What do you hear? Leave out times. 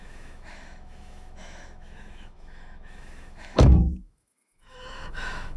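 A woman sobbing with gasping breaths.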